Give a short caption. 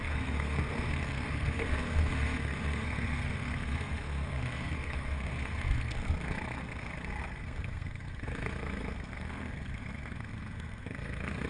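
Single-cylinder dual-sport motorcycle engine running as the bike rides up a dirt trail, heard from the rider's helmet camera with a steady rush of wind and trail noise.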